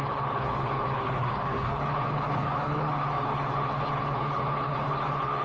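Syma X8C quadcopter's motors and propellers running steadily in flight, heard loud through its onboard camera's microphone: a steady low hum under a high whine that wavers slightly in pitch.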